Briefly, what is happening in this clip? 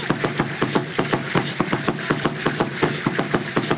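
Drumming for Azteca dance.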